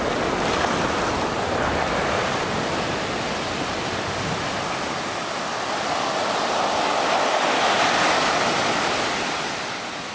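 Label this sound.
ocean waves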